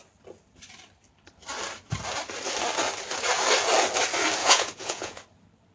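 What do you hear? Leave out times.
Latex modelling balloons twisted and woven by hand: rubber squeaking and rubbing against rubber in a dense, crackly run.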